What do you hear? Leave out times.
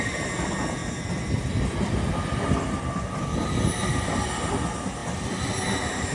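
LNER Class 801 Azuma electric train pulling away: wheels rumbling on the rails.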